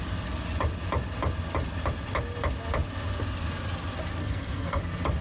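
Cleaver chopping roast meat on a wooden block: a quick run of about eight sharp chops, roughly three a second, then a pause and two more near the end. Under it runs a steady low engine hum.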